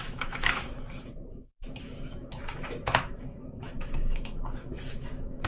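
Irregular clicking and tapping of a computer keyboard and mouse, with a brief cut to silence just before two seconds in.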